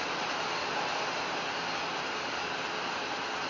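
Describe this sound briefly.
Large MAN Diesel engines running.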